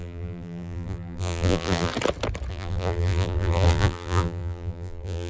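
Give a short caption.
Plastic bags, snack wrappers and a cardboard box crinkling and rustling as packaged snacks are rummaged through by hand, with irregular sharp crackles and knocks.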